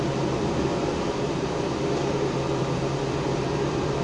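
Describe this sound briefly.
Steady machine hum with a constant low drone and an even whirring hiss over it.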